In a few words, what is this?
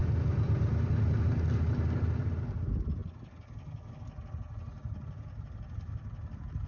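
golf cart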